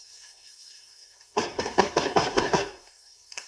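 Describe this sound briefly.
A spatula stirring and scraping diced vegetables and paneer in a non-stick wok: irregular short strokes over a faint steady hiss.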